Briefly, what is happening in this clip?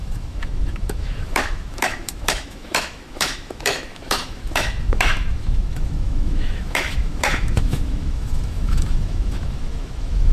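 Large fixed-blade bushcraft knives chopping into wood.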